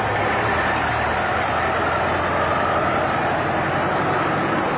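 Steady mechanical noise of paper and cardboard factory machinery running in a production hall.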